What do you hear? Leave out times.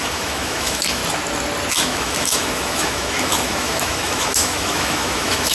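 Close-miked chewing of crisp raw lettuce and satay: scattered, irregular crunches and mouth clicks.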